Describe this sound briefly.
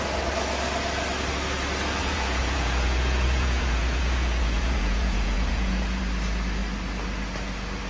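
2012 Ford F-150's 3.7-litre V6 idling steadily in Park.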